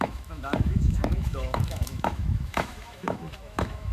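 Wooden rammers pounding plain soil into the formwork of a rammed-earth wall, a steady series of dull thuds about two a second.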